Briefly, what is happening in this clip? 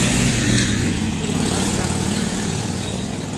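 Road traffic.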